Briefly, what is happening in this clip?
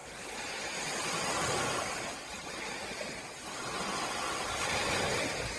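Small waves breaking and washing up a sandy beach.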